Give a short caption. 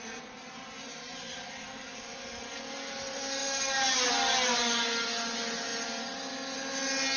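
Several racing scooters' engines running at high revs, their tones overlapping and wavering as they lap. A few times a scooter passes close, swelling louder with its pitch sliding down as it goes by.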